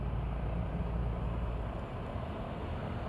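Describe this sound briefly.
Steady low rumble of a parked Boeing 777-300ER at the apron.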